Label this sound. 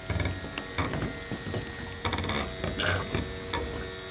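power trim motor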